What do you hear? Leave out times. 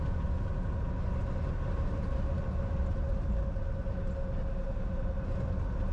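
Volvo semi-truck driving at a steady speed: a constant low engine and road rumble with a steady hum over it.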